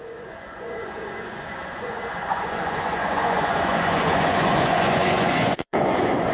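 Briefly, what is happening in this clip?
An electric multiple unit approaching and running through the station, its wheel and rail noise swelling steadily louder.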